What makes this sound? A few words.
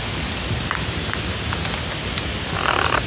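parrot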